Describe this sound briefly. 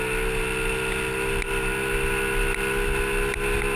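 Honda 50cc dirt bike's small four-stroke single-cylinder engine running at steady high revs while riding a dirt trail.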